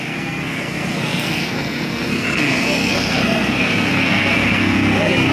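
A vehicle engine running steadily, growing louder over the last couple of seconds, with faint voices in the background.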